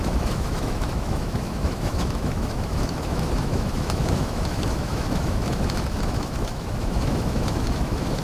In an underground cement mine, wind is naturally blowing hardly in a chimney.
La Tronche, France, 28 March 2017